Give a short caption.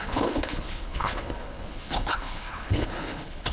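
Irregular clicks, taps and clatter of plastic and metal as an aftermarket single-DIN car stereo is worked loose from the dashboard: its detachable faceplate comes off and thin improvised tools are pushed into the release slots beside it.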